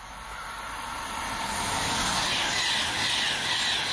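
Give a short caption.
High-speed express passenger train approaching and passing close at speed.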